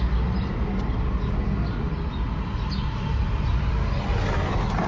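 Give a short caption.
Low, steady rumble of a car idling, heard from inside the cabin.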